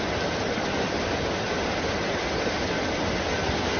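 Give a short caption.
Heavy rain falling steadily on rainforest foliage, a dense, even hiss.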